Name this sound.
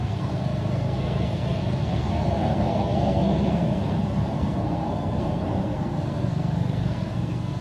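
vehicle engine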